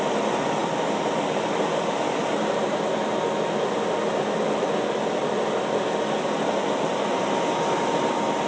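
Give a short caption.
Leaf blower running steadily at full speed, a loud rush of air with a constant whine.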